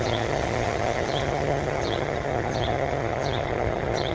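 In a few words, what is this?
chirping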